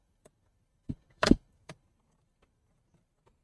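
Scattered light knocks and clicks of gloved hands handling a laptop's bottom cover, the loudest a quick double knock about a second in.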